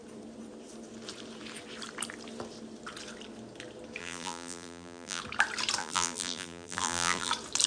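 Water trickling and splashing as it is scooped up in cupped hands and poured over a guinea pig's back in a shallow sink bath, in short bursts that grow louder in the second half. A low steady hum runs underneath.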